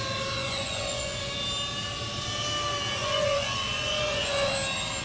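Several 64mm electric ducted fan RC jets flying overhead, their fans making a high steady whine of several tones. One passes close at the start, where it is loudest and its pitch shifts, and the sound swells briefly again about 3 and 4 seconds in as others pass.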